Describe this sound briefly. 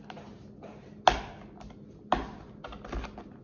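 Fingers picking and pulling at a small sealed cardboard box, trying to get it open. Scattered light clicks and taps.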